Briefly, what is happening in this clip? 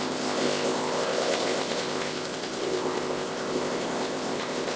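WoodMaxx WM-8M 8-inch PTO-driven wood chipper running off a TYM tractor's diesel engine, chipping leafy green limbs fed in by hand.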